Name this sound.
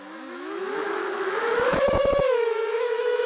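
drone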